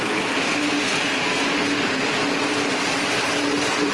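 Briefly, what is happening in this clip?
Freight train of open-top wagons rolling past at close range: a steady rumble of steel wheels on rail, with many clicks as the wheels cross rail joints and a wavering whine from the wheels that comes and goes.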